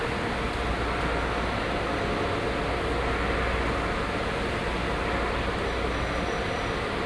Zuoying Station, Kaohsiung City - Walking in the station
Walking in the station, Hot weather, Traffic Sound, Take the elevator, Entering the station hall, Toward the station platform
Zuoying District, Kaohsiung City, Taiwan, 15 May, ~13:00